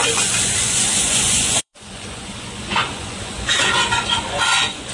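Ladle stirring chicken korma in an aluminium pot over the flame, with a steady sizzle. This breaks off suddenly about two seconds in; after that the pot simmers more quietly, with a few short knocks.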